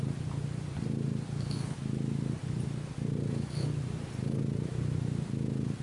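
Domestic cat purring close up: a quiet low rumble that swells and fades about twice a second with its breathing.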